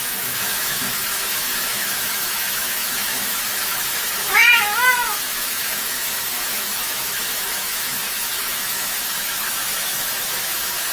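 A cat gives two short meows in quick succession, each rising and falling, about half a second apart. A steady hiss runs underneath.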